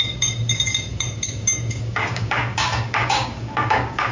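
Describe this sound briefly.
Metal spatulas clinking, tapping and scraping on a steel teppanyaki griddle.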